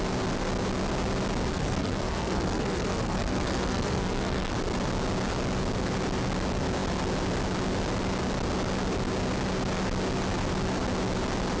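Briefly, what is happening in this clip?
Ultralight aircraft engine running steadily in cruising flight, a constant drone under heavy wind rush over the microphone. There is no change in pitch or level.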